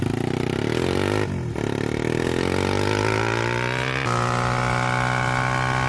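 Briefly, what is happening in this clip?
110cc pit bike's single-cylinder four-stroke engine at full throttle.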